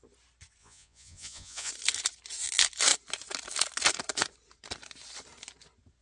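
A baseball card pack's wrapper being torn open and crinkled: a run of rustling, tearing crackles that is loudest around two and a half to three and a half seconds in, then a few lighter rustles.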